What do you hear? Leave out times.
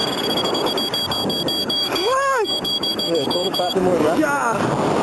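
Wind rushing over the microphone during a tandem paragliding flight just after launch, a steady loud rush with gusts that swell and fade.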